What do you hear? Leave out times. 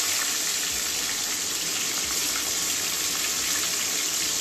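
Bata fish pieces frying in hot mustard oil in a steel kadai, with a steady, even sizzle.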